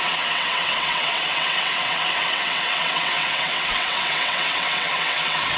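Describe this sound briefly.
Water spilling over a low concrete river weir, a steady rushing hiss with no breaks.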